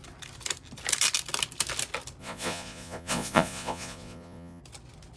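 Paper and card-making supplies being handled on a desk: irregular rustling with light clicks and taps, busiest about one to two seconds in, and a sharper tap about three and a half seconds in.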